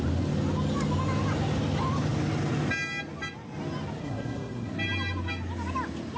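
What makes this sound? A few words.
traffic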